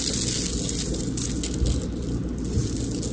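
Beaded necklace strands and metal chains clicking and rustling faintly as they are handled and untangled, a few light clicks over a quiet room.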